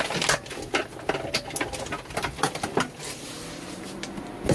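Scattered light clicks and taps, irregular, with a sharper knock near the end.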